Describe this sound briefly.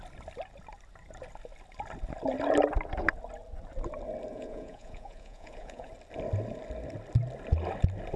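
Water heard by a submerged camera: sloshing and gurgling bubbles, dull and low.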